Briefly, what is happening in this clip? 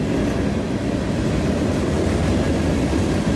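Freight train of tank cars and covered hoppers rolling past steadily: a continuous rumble of steel wheels on the rails, threaded with many small clicks and clacks.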